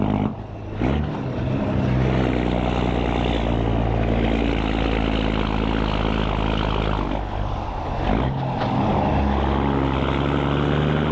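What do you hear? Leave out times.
Caterpillar 3406E inline-six diesel in a heavily loaded Peterbilt running through 6-inch stacks and an Aero Turbine 5050xl muffler, its steady exhaust note rising and falling in pitch.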